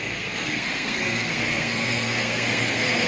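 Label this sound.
engine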